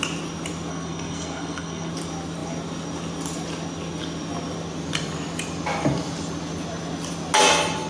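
Forks clinking lightly against plates a few times, with one louder, sharp clink near the end, over a steady low hum.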